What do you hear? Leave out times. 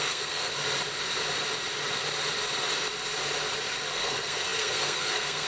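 Train running along the track: a steady rumble and hiss from the wheels and running gear, growing gradually louder.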